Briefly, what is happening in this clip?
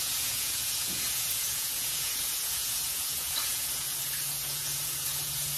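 Flour-coated chicken wings frying in a pan of hot oil: a steady sizzle, with a few faint taps.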